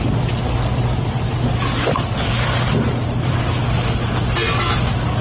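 Street background noise with passing traffic and a steady low hum, and a brief sharp clatter about two seconds in.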